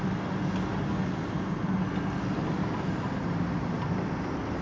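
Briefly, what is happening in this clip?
Takeuchi TB2150R excavator's diesel engine running steadily under working load with a constant hum, while the grading bucket scrapes and levels soil.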